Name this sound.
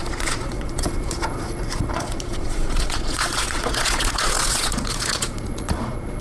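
card pack wrapper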